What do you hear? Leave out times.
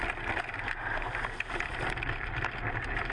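Mountain bike descending fast on a dirt and gravel trail, heard close to the front fork: continuous clattering and rattling of the bike and its front tyre over the rough ground.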